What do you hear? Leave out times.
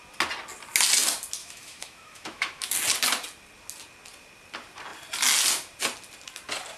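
Blue packing tape being peeled off the plastic casing of an HP Deskjet 3510 printer.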